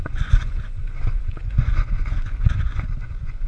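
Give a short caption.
Mountain bike riding fast down a dirt and gravel trail: a steady rush of tyre noise and wind rumble on the microphone.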